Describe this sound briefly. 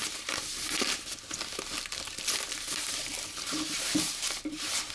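Rustling and crinkling of a white protective wrapping being pulled off a studio monitor speaker, with irregular sharp crackles throughout.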